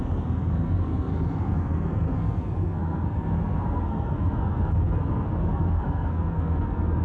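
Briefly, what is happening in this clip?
A car driving at highway speed: a steady low rumble of road, tyre and engine noise with a faint steady hum above it.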